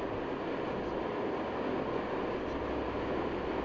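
Steady road and engine noise inside a car cabin while driving at highway speed, with a low rumble underneath.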